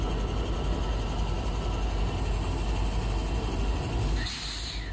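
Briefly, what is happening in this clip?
Norfolk Southern SD70ACe diesel-electric locomotive, its EMD two-stroke V16 engine running as it rolls slowly past at close range over a switch, a steady loud deep rumble with wheels on the rail.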